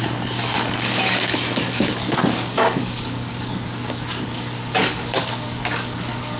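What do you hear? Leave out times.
Scattered clicks and clatter of plastic toys being handled by a baby: a clear plastic tub and a chain of plastic toy links knocking together.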